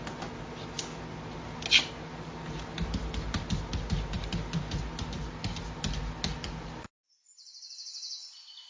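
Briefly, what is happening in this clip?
A cat's paw tapping and scratching at a window pane: scattered light clicks over a steady low hum.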